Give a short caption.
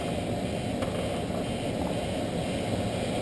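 Steady rushing airflow noise inside the closed cockpit of a Schweizer 1-34 glider in gliding flight, a dense low rumble with no engine.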